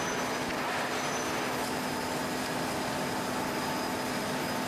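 GZK4240 double-column automatic bandsaw running: a steady mechanical hum with a constant low tone and a high whine over a noisy hiss.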